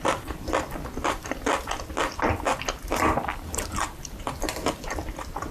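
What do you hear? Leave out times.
Close-miked eating: chewing and biting spicy cream cheese fried rice and sausage.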